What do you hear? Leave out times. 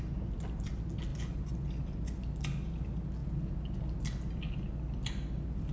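A person slurping up long strands of spicy instant noodles and chewing them, with many short wet slurps and smacks. A steady low hum runs underneath.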